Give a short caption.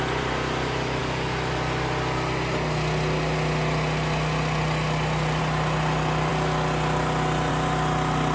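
An engine running steadily.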